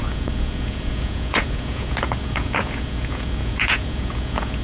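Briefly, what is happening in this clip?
Packaging being handled: irregular sharp clicks and short crinkling rustles.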